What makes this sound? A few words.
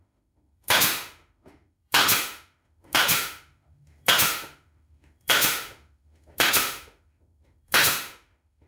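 staple gun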